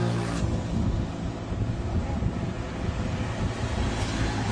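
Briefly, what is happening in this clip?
Road and traffic noise heard from a bicycle riding along a wet road.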